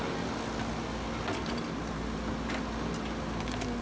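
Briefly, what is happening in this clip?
Caterpillar 120D excavator's diesel engine running steadily as the machine works its bucket in the dirt, with a few sharp knocks.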